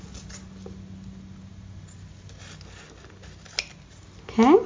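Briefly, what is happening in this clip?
Scissors snipping through a thin clear plastic sleeve, trimming the excess beside a heat-sealed seam.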